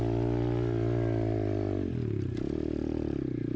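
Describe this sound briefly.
Apollo RFZ 125cc pit bike's single-cylinder four-stroke engine running under the rider, its revs rising and falling over and over as he rides over gravel.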